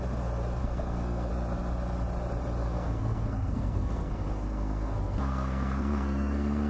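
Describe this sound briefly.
BMW GS Adventure's boxer-twin engine under way off-road, its note rising and falling several times as the throttle opens and closes.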